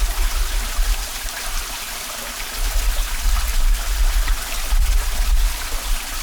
wugu, New Taipei City - The sound of running water
新北市 (New Taipei City), 中華民國, 3 July, ~17:00